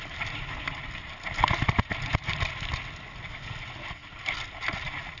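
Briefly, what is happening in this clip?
Mountain bike riding fast down a rough dirt singletrack: wind buffeting the camera microphone and tyres rumbling over the dirt, with frequent knocks and rattles from the bike as it hits bumps.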